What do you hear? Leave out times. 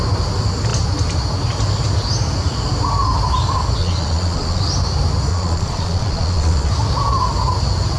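Forest ambience: a steady high insect drone.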